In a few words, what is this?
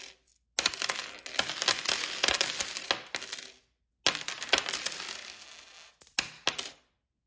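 coins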